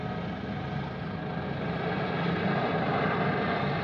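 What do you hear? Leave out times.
Air ambulance helicopter flying low overhead.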